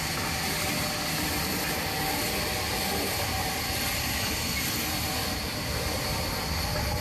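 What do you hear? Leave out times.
Sawmill band saw running, its blade giving a steady high squeal over a constant machine noise.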